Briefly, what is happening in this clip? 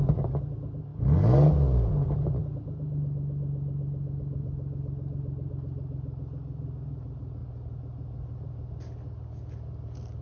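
Isuzu Trooper's 3.5-litre V6 heard at the tailpipe, idling and being revved.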